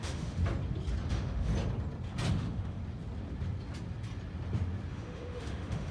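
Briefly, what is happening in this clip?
Freight train of covered sliding-wall wagons passing close by: a steady low rumble of wheels on the rails, broken by frequent irregular clicks and knocks from the wagons and running gear.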